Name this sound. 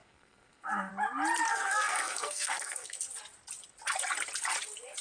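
rooster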